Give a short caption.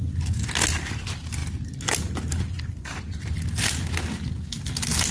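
Scissors snipping through begonia stems while the plants are pruned back.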